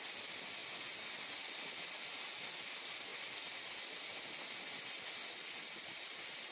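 Stovetop pressure cooker hissing steam from its vent under the weight: a loud, steady hiss that stops abruptly near the end.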